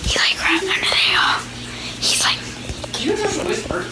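A boy whispering in short breathy bursts, with a brief murmur in a low voice near the end.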